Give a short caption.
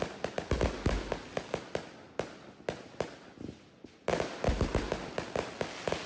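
Consumer firework cake firing shot after shot.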